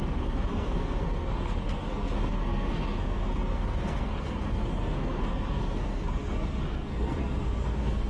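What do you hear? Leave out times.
Diesel semi-truck engine running, heard inside the cab as the tractor-trailer creeps and turns: a steady low rumble.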